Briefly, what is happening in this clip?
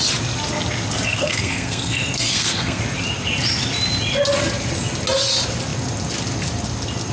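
Chopped pechay (bok choy) sautéing in a wok with a steady low sizzle, a spatula stirring and scraping the pan now and then.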